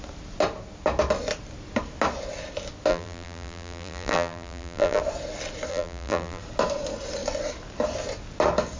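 Metal ladle stirring a hot liquid in a stainless steel pot, clinking and scraping against the sides with a dozen or so irregular clicks, as agar powder is worked in to dissolve in sugarcane juice.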